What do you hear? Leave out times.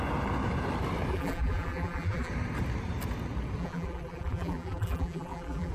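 Road traffic on a multi-lane city street: a steady low rumble of engines and tyres that swells as cars pass.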